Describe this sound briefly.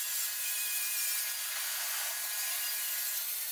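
Handheld electric rotary polisher running steadily, its buffing pad working the aluminum of a truck's bumper and nose grill, with a thin, even whine over a hiss.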